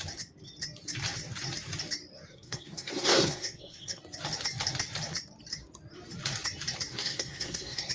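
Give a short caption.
Stone roller (batta) rubbed back and forth on a flat grinding stone (sil), crushing garlic, coriander leaves and green chilies into a wet paste. It makes a rhythmic gritty scraping.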